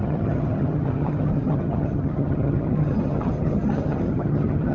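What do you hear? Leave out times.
Passenger coaches of a diesel-hauled train rolling past at close range: a steady rumble of wheels on rails.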